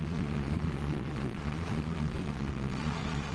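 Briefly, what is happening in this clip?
A pickup truck's engine idling steadily, with wind on the microphone and lake waves washing against the shore.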